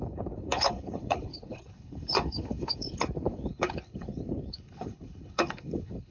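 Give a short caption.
Machinery rattling, with repeated sharp metallic clicks and clinks over an uneven low rumble.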